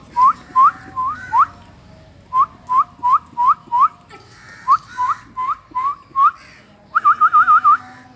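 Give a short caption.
Whistling near one pitch: four long held notes.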